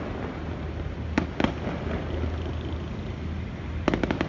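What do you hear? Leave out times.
Aerial fireworks bursting in the sky.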